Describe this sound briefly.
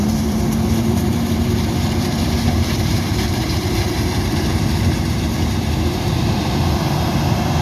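Claas Jaguar 980 forage harvester and tractors running steadily while chopping maize, a continuous heavy engine drone.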